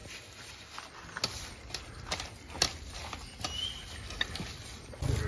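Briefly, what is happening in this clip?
Hands mixing and squeezing a wet spice masala on a steel plate: soft squelches and small irregular clicks.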